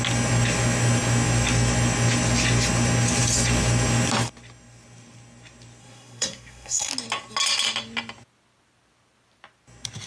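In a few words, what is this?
handled objects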